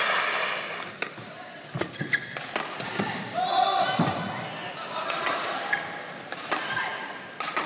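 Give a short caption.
Badminton rally.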